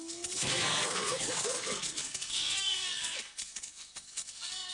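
Spotted hyenas and lions clashing: a burst of harsh snarling and growling, then high, quavering hyena cries about halfway through and again near the end.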